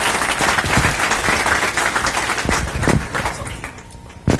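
Audience applauding in a lecture hall, the clapping dying away about three and a half seconds in. Near the end comes a single sharp thump.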